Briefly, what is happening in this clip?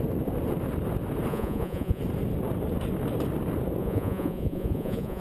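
Steady low rumble of wind on the microphone aboard a fishing boat.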